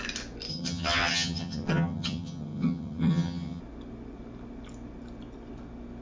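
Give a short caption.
Drinking milk from a glass in gulps: a string of small swallowing and glass-on-lip clicks.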